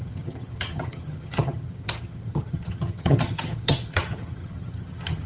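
Irregular light taps and soft thumps on a wooden floor as a kitten pounces and scrambles after a wand toy, its paws and the toy striking the boards.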